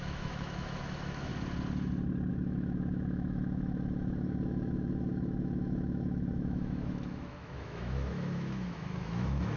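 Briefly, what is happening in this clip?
BMW M4's twin-turbo straight-six through a straight-pipe exhaust, idling with a steady deep drone.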